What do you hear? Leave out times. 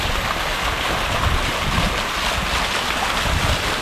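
Outdoor wind rushing past the microphone, with irregular low buffeting gusts over a steady hiss.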